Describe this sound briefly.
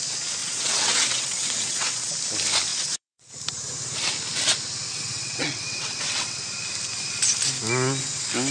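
Outdoor ambience dominated by a steady high-pitched drone of insects over a low steady hum.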